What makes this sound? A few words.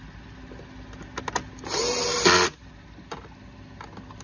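power drill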